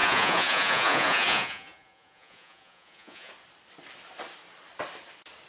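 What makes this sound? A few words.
door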